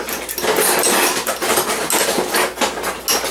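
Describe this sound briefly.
Fork beating egg white in a china teacup: rapid, steady clinking of the tines against the cup.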